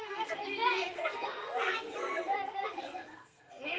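A group of young children's voices calling out and talking over one another, many at once, with a short lull near the end.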